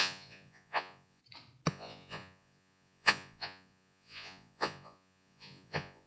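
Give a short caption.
Spade digging into loose fill soil.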